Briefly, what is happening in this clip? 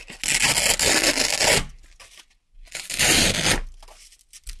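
Velcro hook-and-loop circles being peeled off a Velcro board one after another, each peel a crisp rasping tear.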